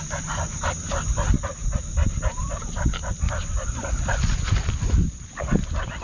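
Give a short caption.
A dog panting quickly and evenly, heard up close from a camera strapped to its back, over a low rumble of movement against the microphone.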